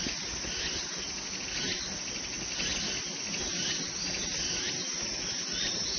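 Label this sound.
insects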